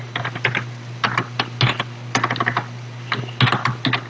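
Computer keyboard being typed on, quick irregular key clicks, over a steady low hum.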